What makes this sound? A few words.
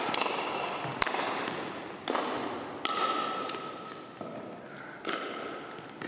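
pickleball paddle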